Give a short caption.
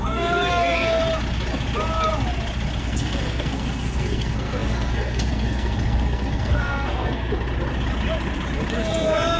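A fire truck's diesel engine running steadily with a low hum.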